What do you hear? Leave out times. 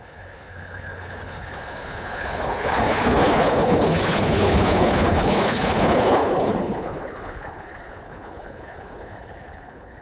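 Class 755 Stadler FLIRT bi-mode train approaching, passing close by at speed and fading away.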